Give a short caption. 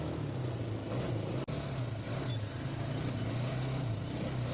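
ATV (quad bike) engines running as a group of them rides along, the engine note rising and falling with the throttle.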